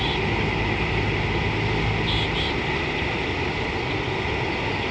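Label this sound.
engine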